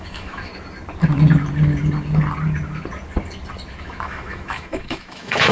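Kitten growling low and steadily for about two seconds, starting about a second in, while guarding a toy mouse from the other cats. A short loud burst of noise comes near the end.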